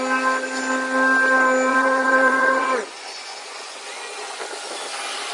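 A loud steady pitched tone, horn-like, holds for about three seconds, sags in pitch and cuts off. It gives way to the quieter steady running noise of asphalt paving machinery.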